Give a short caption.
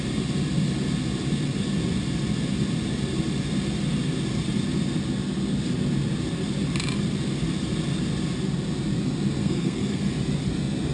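Forge running with a steady, even whooshing hum that does not change, as a blade heats.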